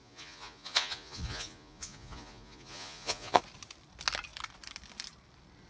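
Footsteps crunching on broken glass and rubble, an irregular run of crunches and clicks with one sharp crack about three and a half seconds in.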